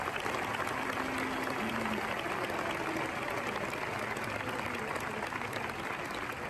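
A large concert audience applauding: dense, steady clapping that eases slightly near the end.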